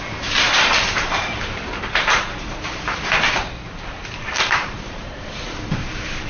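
Four short rustling, scraping noises spread over several seconds against quiet room tone, from a teacher handling things at a whiteboard; by the end a duster is wiping the board.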